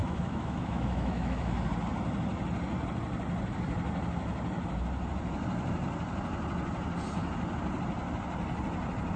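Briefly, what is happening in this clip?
Diesel engine of a front-loading garbage truck running as it pulls out slowly.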